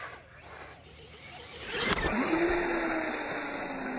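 Radio-controlled toy dirt bike's motor whining as it drives on wet asphalt. About two seconds in, the whine climbs quickly, then slides slowly down in pitch over tyre noise as the bike comes up onto its back wheel.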